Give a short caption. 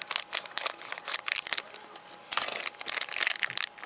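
Clear plastic blind-bag wrapper crinkling and rustling in the hands as it is handled and pulled open around a small toy figure, in uneven spurts of crackling.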